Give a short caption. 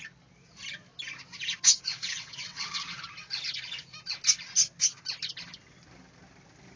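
Budgerigars chattering.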